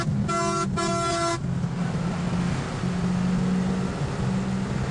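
A vehicle horn honks, a short blip then one blast held about a second, over the steady low drone of a bus's engine and tyres at highway speed.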